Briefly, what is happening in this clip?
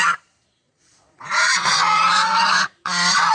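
A flock of domestic geese honking loudly, several calling over one another almost without pause.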